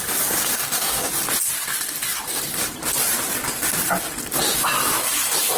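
Close-miked eating sounds: noodles slurped in short, separate pulls, with wet chewing and lip-smacking.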